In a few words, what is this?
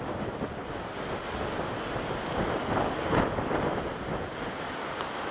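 wind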